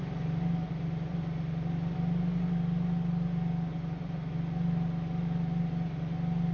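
Yamaha Cygnus scooter's carbureted single-cylinder four-stroke engine idling steadily for an exhaust emissions test. The owner says it tends to stall once warm.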